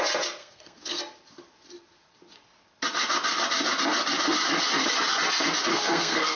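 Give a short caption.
Hand-held abrasive pad rasping along the cut sheet-metal edges of a door opening in a 5-litre beer keg, deburring them smooth.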